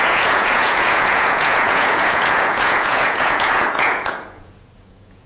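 Audience applauding, loud and dense, thinning to a few separate claps and stopping about four seconds in.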